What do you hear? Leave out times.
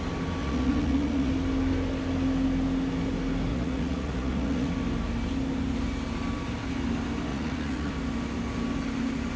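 A vehicle engine running steadily.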